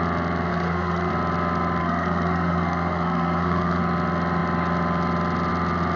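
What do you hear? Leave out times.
Single-engine light aircraft's piston engine and propeller running steadily in flight, heard inside the cabin as a constant drone.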